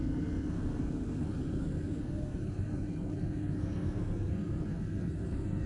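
Steady noise of a jet airliner running on the apron, a constant drone with a held tone in it, with wind buffeting the microphone.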